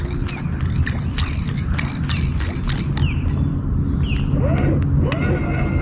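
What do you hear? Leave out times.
Water lapping and trickling against a kayak's hull, with scattered small clicks and a faint steady low hum.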